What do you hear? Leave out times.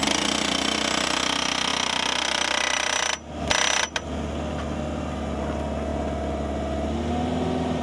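Geoprobe drill rig running while drilling into the ground.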